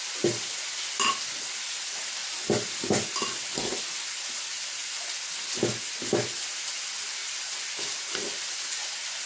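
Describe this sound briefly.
Two metal spoons stirring a wet eggplant, chicken and yogurt mixture in a ceramic bowl: irregular clinks and knocks of the spoons against the bowl.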